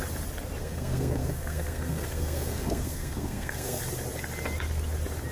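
Steady low drone of a harbour ferry's engines under way, with a hiss of wind and water over it.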